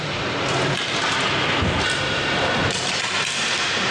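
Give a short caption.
Floor hockey play: irregular sharp clacks of hockey sticks striking the ball, the hard rink floor and each other, over a steady bustle of players moving.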